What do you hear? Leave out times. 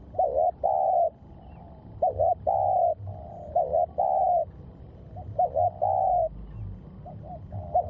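Spotted dove cooing.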